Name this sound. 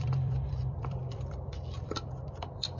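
screwdriver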